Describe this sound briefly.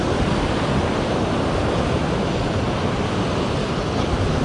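Ocean surf breaking and washing over a rocky shoreline as a steady rush of noise, with some wind noise on the microphone.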